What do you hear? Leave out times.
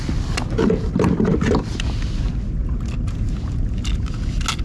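Many small clicks, rattles and scrapes of fishing gear and a freshly caught grouper being handled aboard a kayak.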